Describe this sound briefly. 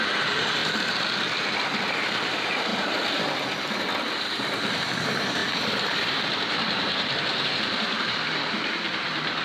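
Electric model train running steadily round its track: a continuous whirring of the small motor mixed with the rattle of its wheels and coaches on the rails.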